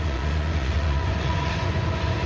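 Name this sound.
freight train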